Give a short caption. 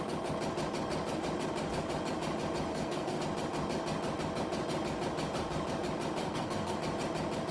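CNY E960 computerized embroidery machine running an embroidery design: the needle stitching in a fast, even rhythm over the steady hum of its motor as the hoop carriage moves the fabric.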